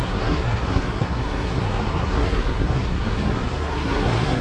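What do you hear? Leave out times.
A car pulling away and driving.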